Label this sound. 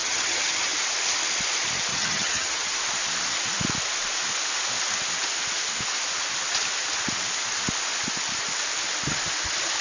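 waterfall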